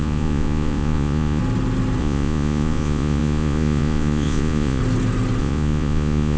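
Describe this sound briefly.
Combine harvester engine running steadily under a constant low hum that does not change.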